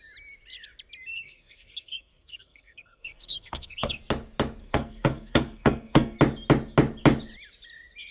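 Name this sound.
knocking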